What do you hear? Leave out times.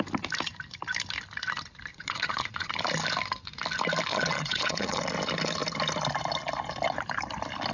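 Filtered water squeezed from a handheld squeeze filter into a plastic bottle, a steady trickling fill with scattered small clicks.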